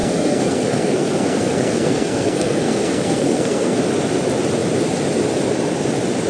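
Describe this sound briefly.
River rapids rushing steadily over boulders, an even wash of water noise with no breaks.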